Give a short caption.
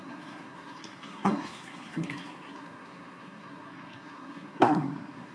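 Cooking oil pouring from a metal can into a deep two-handled iron frying pan, with a few sharp metal clunks.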